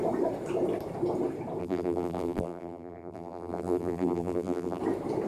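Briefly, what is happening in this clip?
Steady bubbling and gurgling of aquarium water.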